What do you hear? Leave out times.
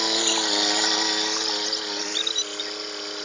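Eicher 380 tractor's diesel engine running as it pushes earth with a rear grading blade, its pitch rising as it revs up and falling as it eases off.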